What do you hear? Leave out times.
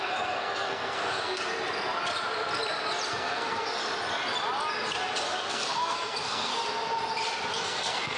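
Basketball game in a large gym: a ball bouncing on the hardwood floor, short high sneaker squeaks, and voices echoing around the hall.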